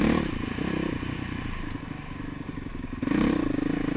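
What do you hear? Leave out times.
Dirt bike engine revving up and down over and over as the bike is ridden along a rough trail, with occasional knocks.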